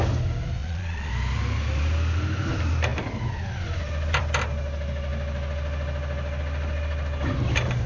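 Garbage truck's engine running under hydraulic load. A whine rises and falls as the engine revs up and drops back, then holds steady. Several sharp metal clanks come from the packing mechanism and hopper.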